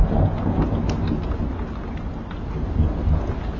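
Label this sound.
thunderstorm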